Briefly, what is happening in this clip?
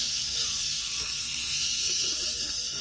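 Duct tape being pulled off the roll to wrap something.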